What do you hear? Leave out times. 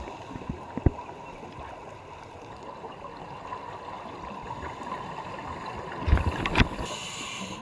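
Scuba diver breathing through a regulator, heard underwater.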